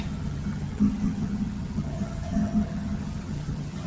…we are at Tusimpe Cathalic Mission in Binga… sounds from a herd of cows wandering through the dry bush… occasional singing and drumming from the church…
Binga, Zimbabwe, 7 November 2012, ~17:00